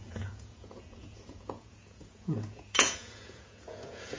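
Small clicks and knocks of hand tools and RC car parts being handled on a workbench, with one sharp, loud clack about three seconds in.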